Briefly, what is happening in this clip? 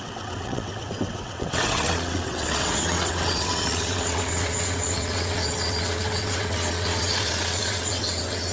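Diesel engine of a Fiat-Allis crawler tractor running steadily under load as it pulls a deep plough through dry soil.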